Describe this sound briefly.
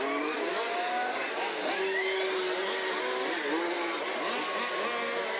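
Several 1:5-scale radio-controlled Formula 1 cars' small two-stroke petrol engines racing together, their overlapping pitches rising and falling as each car accelerates and backs off through the corners.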